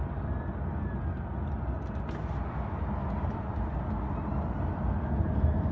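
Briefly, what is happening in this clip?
Steady low road and engine rumble inside a car following a fire engine.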